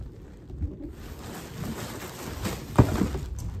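Plastic mailer bags rustling and sliding out of a cardboard box as it is tipped over and emptied, with one sharp thump about three seconds in.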